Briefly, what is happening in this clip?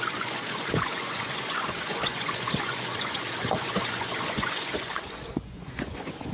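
Steady trickling and running of water over rocks, with small drips and splashes throughout.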